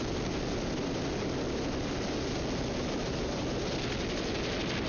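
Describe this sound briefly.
Loud, steady rushing vehicle noise with a faint low hum underneath.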